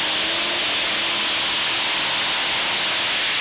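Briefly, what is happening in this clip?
Demolition derby car engines revving, heard as a loud, steady, distorted wash of noise with faint engine pitches rising and falling through it.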